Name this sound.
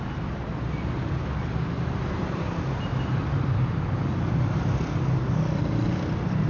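car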